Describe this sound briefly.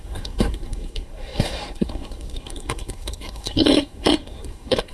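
Close-miked chewing and biting of food by hand, with many sharp mouth clicks and small crunches.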